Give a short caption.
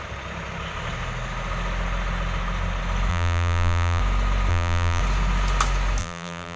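Dump truck's engine running while compost slides out of the raised bed through the tailgate.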